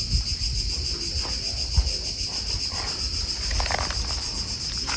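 Insects chirring in a steady, high-pitched pulsing drone, with a low rumble underneath and a soft thump about two seconds in.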